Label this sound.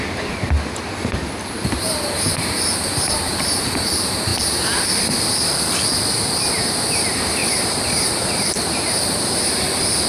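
insects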